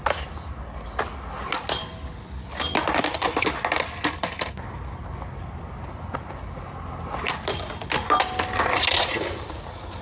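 Skateboard on concrete: a few single knocks, then two bursts of rapid clattering, about two and a half seconds in and again around seven and a half to nine and a half seconds in, over a steady low rumble.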